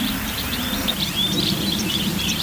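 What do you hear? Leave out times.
A flock of European goldfinches twittering together: many quick, overlapping chirps and short trills all the way through, over a low steady background noise.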